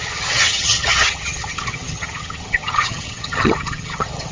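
Hands working in a muddy, water-filled hole: wet mud and water sloshing and splashing, with a few short sharp splashes around the middle.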